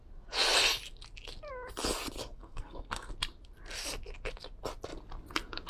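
Close-up eating of slipper lobster: many sharp clicks and crunches of shell being bitten, with a few longer, louder smacking or sucking noises, the loudest about half a second in. A brief high falling tone sounds just before one and a half seconds in.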